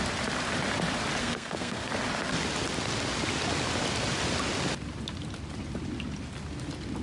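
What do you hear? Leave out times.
Steady rain falling on lake water, an even patter with many separate drop hits.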